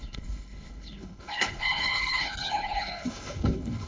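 A rooster crowing once, about one and a half seconds in: a single drawn-out call of about a second and a half that rises, holds, and falls away at the end.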